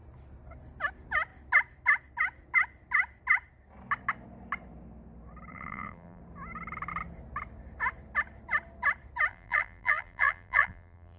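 Turkey pot call with an aluminum surface, played with a solid acrylic striker with a snakewood top, imitating a hen turkey. It gives a run of about eight yelps, three quick clucks, two short purrs, then a second, longer run of about eleven yelps. The call plays well on aluminum.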